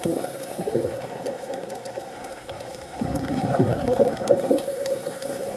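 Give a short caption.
A scuba diver's regulator breathing underwater.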